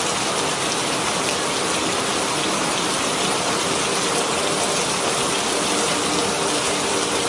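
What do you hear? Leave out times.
Steady rain sound, an even hiss of falling rain.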